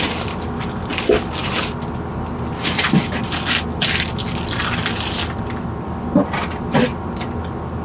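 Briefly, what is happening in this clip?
Cardboard box being unpacked by hand: scattered sharp knocks, taps and scrapes of cardboard and items being handled.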